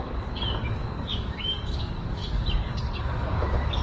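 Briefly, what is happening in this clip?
Songbirds chirping and calling, many short quick notes overlapping, over a steady low rumble.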